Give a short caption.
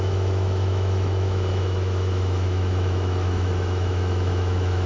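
BMW K1100LT's inline-four engine running steadily under way.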